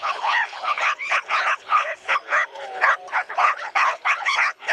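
A pack of harnessed sled dogs barking and yelping with excitement, many at once, in quick, overlapping barks.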